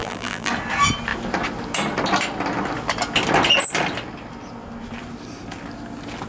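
Footsteps in flip-flops on a concrete path, with scattered knocks and clicks, over the low steady hum of a running mini split outdoor unit. A sharp clack about three and a half seconds in is likely a gate or door, after which only the quieter hum remains.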